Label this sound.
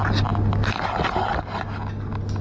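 handling noise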